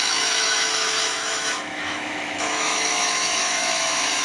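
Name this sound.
wood lathe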